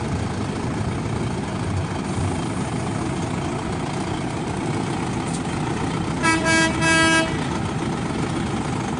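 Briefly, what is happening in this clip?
Farm tractors' diesel engines running steadily as they roll slowly past.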